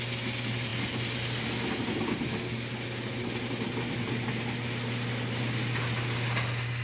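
Electric garage door opener running as the door opens: a steady motor hum with a continuous rattle from the drive and door panels, starting abruptly.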